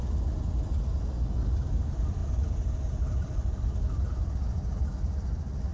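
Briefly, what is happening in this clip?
CSX diesel freight locomotives passing close by with a deep, steady engine rumble.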